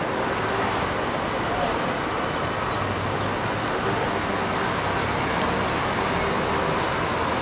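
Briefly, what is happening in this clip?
Steady rushing noise of distant city traffic, mixed with wind on the microphone.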